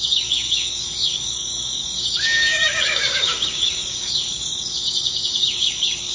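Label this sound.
rooster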